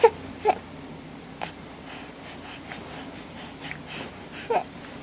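An infant making a few short, breathy coos and grunts, spaced out with quiet gaps between them: two close together at the start, two more near the end.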